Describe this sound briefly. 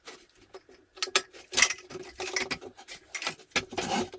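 Parts of a toy bulldozer being handled and fitted together by gloved hands: irregular clicks, knocks and scraping of plastic and metal pieces against each other and the work mat, with short pauses.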